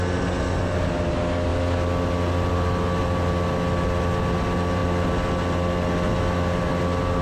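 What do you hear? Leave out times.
Outboard motor on an aluminium fishing boat throttling up.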